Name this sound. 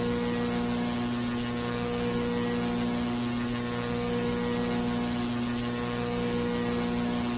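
electrical hum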